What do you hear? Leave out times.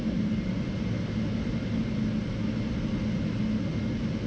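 Steady low rumble of a Boeing 777-300ER standing at the gate, heard inside the cabin, with a faint steady whine running through it.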